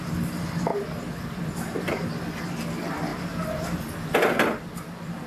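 A wooden spatula stirring and scraping sticky glazed fried chicken in a large wok, with a few light knocks against the pan and one louder scrape about four seconds in, over a steady low hum.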